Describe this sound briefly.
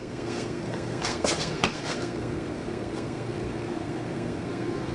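Steady whirring hum of an electric box fan.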